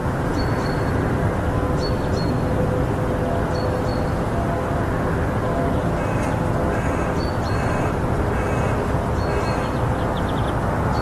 bergwerk ost, parkplatz - bergwerk ost, hamm (westf), parkplatz
bergwerk ost, hamm, parkplatz
January 2010